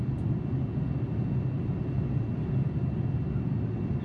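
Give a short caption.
Steady cabin noise inside a Boeing 787-9 at cruise: an even, low roar of airflow and the GEnx-1B turbofan engines, with a faint steady high tone above it.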